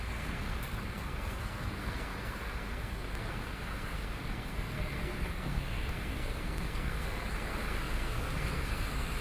Binhai 2nd Rd., Gushan Dist. - walking on the Road
walking on the Road, Traffic Sound
Sony PCM D50+ Soundman OKM II